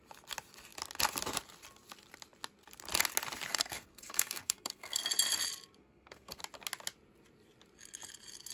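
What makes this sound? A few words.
snack bag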